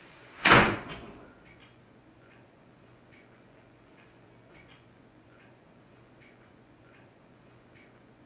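A wooden front door shuts with one loud thud under a second in. After it, a grandfather clock ticks slowly and evenly, a little faster than once a second.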